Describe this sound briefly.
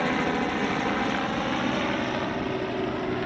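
Jet airliners climbing out overhead after takeoff.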